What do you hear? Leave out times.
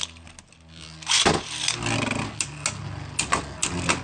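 Two Beyblade Burst spinning tops launched into a plastic stadium, whirring and knocking against each other and the stadium walls in sharp clacks.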